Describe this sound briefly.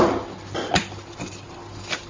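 Clear plastic stretch wrap crinkling and tearing as it is pulled off an aluminium-framed flight case, with sharp clicks from the case's metal latches.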